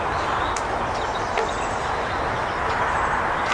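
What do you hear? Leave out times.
Mourning doves cooing.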